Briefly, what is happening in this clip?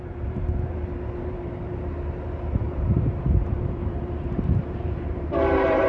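Locomotive horn of a CSX ET44AH sounding three blasts, the first two long and the third shorter: the opening of the long-long-short-long grade-crossing signal. A steady low rumble runs underneath.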